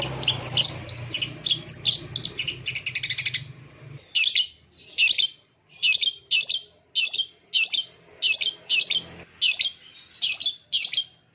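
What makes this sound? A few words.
shrike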